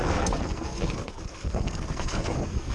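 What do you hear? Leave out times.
Mountain bike riding down a dry dirt trail: tyres rolling over loose dirt and the bike rattling over bumps in many short knocks, with wind rushing over the microphone.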